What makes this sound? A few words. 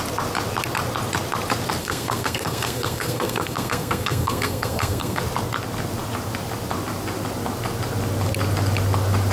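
horse hooves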